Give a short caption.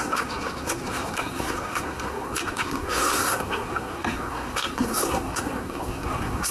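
Two people eating fast, chewing roast pork and slurping rice vermicelli noodles, with frequent sharp clicks of chopsticks and mouth sounds. Several longer slurps stand out.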